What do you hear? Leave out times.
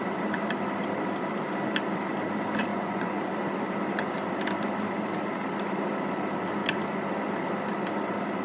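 Scattered metal clicks and clinks of hand tools working the melted fused disconnect switch loose inside its steel box, over a steady hum of running rooftop HVAC equipment.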